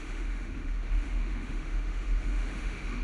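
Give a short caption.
Toyota Land Cruiser driving over soft sand dunes: the engine runs under load with a steady low rumble and wind noise.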